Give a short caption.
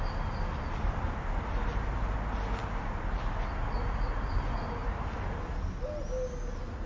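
A bird cooing softly over outdoor ambience, with a steady low rumble underneath.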